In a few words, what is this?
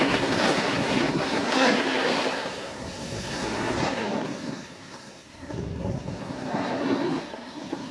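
snow sliding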